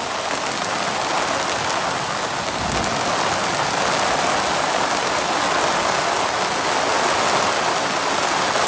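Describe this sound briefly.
Heavy thunderstorm rain pouring down steadily, a dense even hiss of rain on the surfaces around.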